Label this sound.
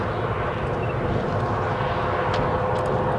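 jet engine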